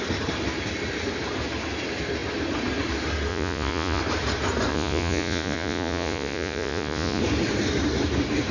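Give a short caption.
Freight cars of a BNSF manifest train, covered hoppers and tank cars, rolling past at track speed: a steady rumble of steel wheels on rail, with rapid clickety-clack as the trucks cross rail joints.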